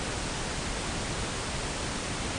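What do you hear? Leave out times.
Steady static hiss, even from low to high pitch with no tones or rhythm, switching on and cutting off abruptly.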